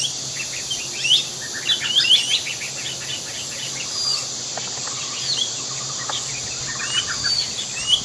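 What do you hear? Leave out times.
A chorus of small birds chirping: many short rising chirps throughout, with a few quick trills, over a steady high hiss.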